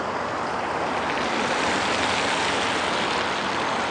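A minivan driving past and away along a wet street: a steady hiss of tyres on the damp road that swells about halfway through and then eases slightly.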